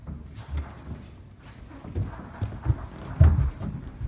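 Footsteps on a hard floor and an interior door being opened, a run of irregular thumps and clicks with the loudest thump about three and a half seconds in.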